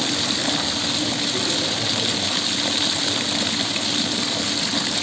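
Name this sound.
water feature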